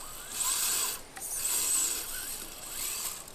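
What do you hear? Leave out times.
Micro RC rock crawler driving over rock: its small electric motor and gears whine in short bursts that rise and fall with the throttle, with tires scrabbling and scraping on the rock in between.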